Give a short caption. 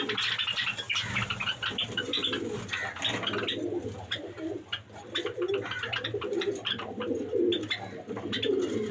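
Pigeons cooing over and over in low, repeated phrases, with a flock of Java sparrows chirping and clicking busily above them.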